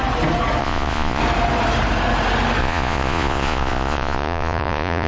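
Heavy diesel tractor-trailer carrying a load of concrete blocks passing close by: a steady low engine and tyre rumble that grows louder about halfway through as the trailer draws alongside.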